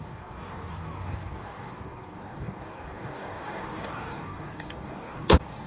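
Outdoor background noise with a low rumble, broken by a single sharp knock about five seconds in.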